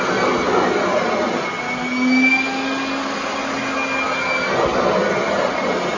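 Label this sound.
vacuum cleaner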